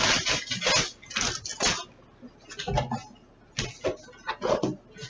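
Wax paper crinkling as it is peeled off and swept aside, in a dense run of crackles over the first two seconds. Scattered soft rustles and taps follow as the paper book's cover and pages are handled.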